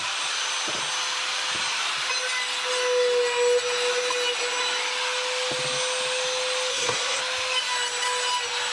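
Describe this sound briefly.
Electric sander running steadily against a pine panel: a constant motor whine over a rough rubbing hiss of abrasive on wood.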